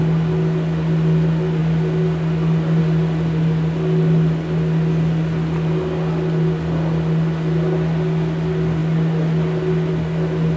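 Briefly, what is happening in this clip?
A steady low hum: one deep tone with fainter higher tones above it and a light hiss, unchanging throughout.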